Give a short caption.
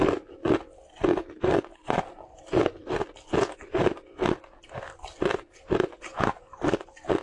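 Close-up crunching of a mouthful of frozen green ice bar between the teeth.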